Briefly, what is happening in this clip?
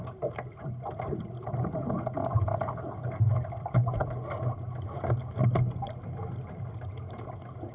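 Water washing and splashing along a Hobie catamaran's hull as it sails slowly, with wind on the microphone. Scattered short knocks come through the hull, and the wash surges louder now and then.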